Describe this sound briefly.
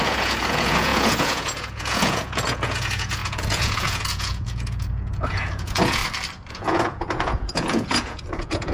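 Steel tie-down chain clinking and rattling as it is pulled through a backhoe's tie-down point and dragged over an aluminium trailer deck, with a chain binder handled; many short, irregular metal clacks.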